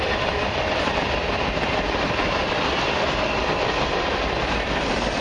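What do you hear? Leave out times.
Freight cars of a long mixed and autorack train rolling steadily past: the continuous sound of steel wheels on the rail.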